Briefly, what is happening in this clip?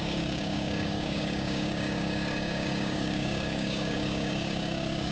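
Angle grinder with a flap disc grinding rusty steel, a loud, steady grinding noise over the motor's whine.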